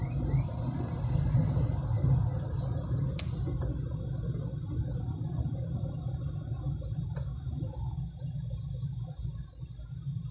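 Low, steady rumble of a car driving slowly along a city street: engine and tyre noise. A short sharp click with a brief hiss sounds about three and a half seconds in.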